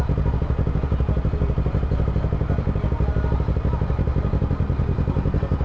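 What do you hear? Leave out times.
Honda CBR125R's single-cylinder four-stroke engine running steadily at an even pitch, with no revving.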